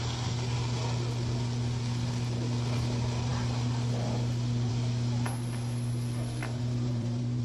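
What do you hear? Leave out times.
A steady low hum, unbroken, with faint voices in the background and two light clicks late on.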